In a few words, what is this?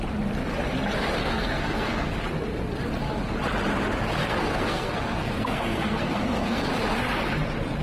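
sea waves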